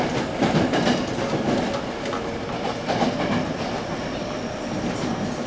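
Sanyo Electric Railway electric train running at speed, heard from inside the passenger car: steady wheel-and-rail rumble with scattered clacks over rail joints and a faint motor hum.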